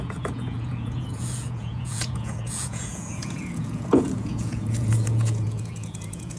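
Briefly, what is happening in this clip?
Small metal clicks and clinks as vintage Zippo lighter parts, the insert and case, are handled and set down.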